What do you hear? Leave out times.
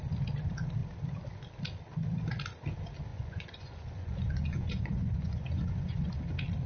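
Heavy rainstorm close up.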